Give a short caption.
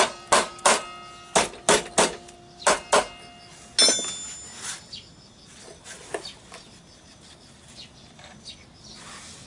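Hand work on a scooter's engine and rear wheel unit.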